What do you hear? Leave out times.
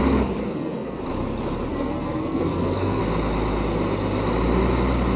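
Heavy machinery engines running steadily, broken by three brief dips where the sound changes from one machine to the next.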